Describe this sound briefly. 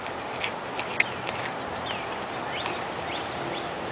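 White-tailed deer chewing apple right at the microphone: scattered crisp clicks and crunches.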